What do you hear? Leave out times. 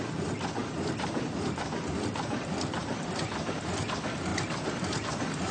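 Automatic bubble mailer bag making machine running steadily, with a dense train of mechanical clicks and ticks over a continuous rumbling hum.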